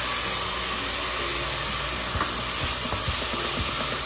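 Lemon juice hissing and sizzling as it boils off on hot browned onions in an enamelled cast-iron Dutch oven, sending up steam, while a wooden spoon stirs and scrapes the pot with a few faint clicks.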